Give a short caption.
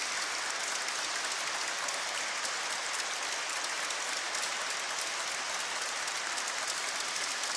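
Audience in a church applauding: a long, steady round of dense clapping.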